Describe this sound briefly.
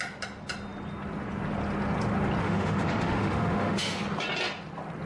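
Steady roar of a commercial kitchen's gas range and extraction, with a constant low hum, around large aluminium stockpots of curry cooking.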